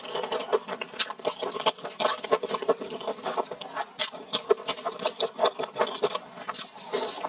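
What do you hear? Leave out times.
Close-miked chewing of crispy deep-fried breaded skewers: a dense, irregular run of crunches and mouth clicks as the crust is bitten and chewed.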